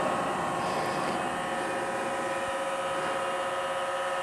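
Internal compressor of a VIGOR V7524 smoke leak tester running with a steady electric hum, pushing smoke into a car's intake manifold to find leaks.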